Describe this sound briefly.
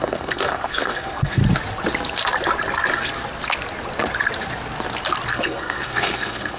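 Kayak paddle strokes in calm river water: irregular splashes and drips from the blades, with a few knocks.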